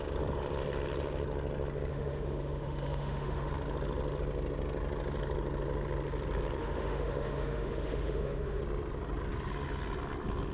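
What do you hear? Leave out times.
Helicopter hovering, its rotor and engine giving a steady, unbroken drone.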